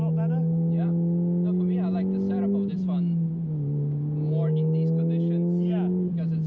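Volkswagen Golf GTI's turbocharged four-cylinder engine accelerating hard, heard from inside the cabin. Its note climbs steadily and drops at two upshifts, about two and a half seconds in and again about five and a half seconds in.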